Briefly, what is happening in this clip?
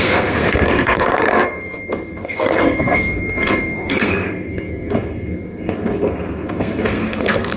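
Puffs of breath blown hard through a drinking straw to push a small plastic ball along a toy train track, with light clicks and rattles of the ball on the track.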